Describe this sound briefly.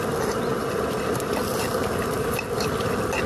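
Metal spatula stirring and scraping peanuts, roasted gram and urad dal frying in oil in a metal pan, with irregular sharp clicks of the spatula against the pan over a steady sizzle.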